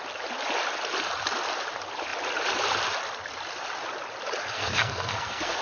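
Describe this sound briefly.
Small waves washing on a beach.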